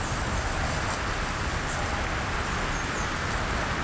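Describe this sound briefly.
Steady dry rustling hiss of a mass of red-sided garter snakes sliding over one another, with a few faint high bird chirps.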